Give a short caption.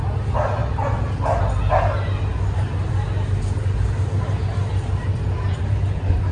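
Outdoor ambience.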